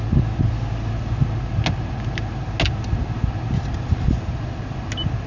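Steady low hum of a vehicle idling, heard from inside the cab, with a few light, sharp clicks about one and a half and two and a half seconds in.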